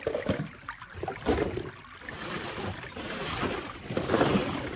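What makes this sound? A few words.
water splash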